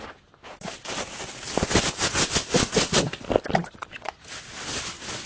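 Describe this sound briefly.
Plastic packaging rustling and crinkling in irregular bursts as a mattress topper wrapped in thin plastic film is pulled out of its large plastic bag and handled.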